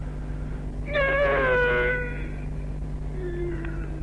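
A single high-pitched, drawn-out vocal cry about a second in, lasting about a second and falling slightly in pitch, heard over a telephone line. A steady low hum lies underneath.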